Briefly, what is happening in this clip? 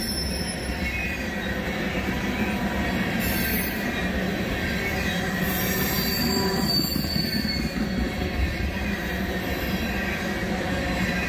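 Empty ethanol tank cars of a freight train rolling past: a steady rumble of steel wheels on the rails.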